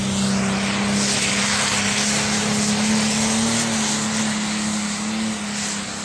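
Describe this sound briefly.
Diesel pulling tractor's engine running flat out under full load as it drags the weight sled, a loud, steady howl that holds one pitch.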